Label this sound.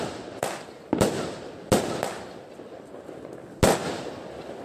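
fireworks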